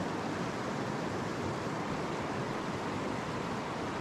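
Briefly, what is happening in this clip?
River water rushing over rocks in shallow rapids: a steady, loud rush of white water.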